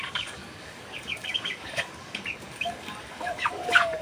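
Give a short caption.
Broiler chickens calling softly.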